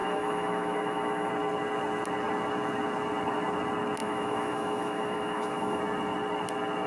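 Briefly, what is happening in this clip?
A steady electrical hum made of several held pitches, with a few faint ticks scattered through it.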